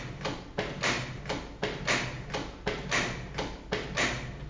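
Canon inkjet printer's mechanism clicking and ticking as it gets ready for its first print, with a stronger click about once a second and lighter ticks between. The clicking dies away near the end.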